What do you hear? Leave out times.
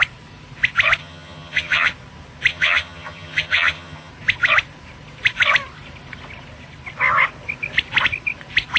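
Quail calling over and over.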